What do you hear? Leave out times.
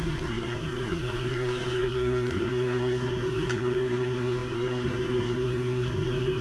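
Votec V252 aerobatic plane's piston engine and propeller droning steadily, heard inside the cockpit.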